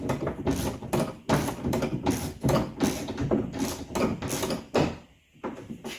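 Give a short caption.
A socket ratchet clicking in quick, irregular bursts as it backs the exterior door handle's retaining nuts off inside a pickup door, with metal clinks.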